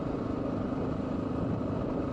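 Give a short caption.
Honda XR650L's single-cylinder four-stroke engine running steadily while the motorcycle rides along a gravel road.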